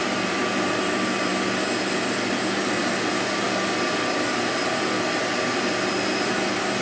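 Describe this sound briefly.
Shop vacuum running steadily.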